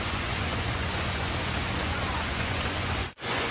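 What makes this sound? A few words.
rain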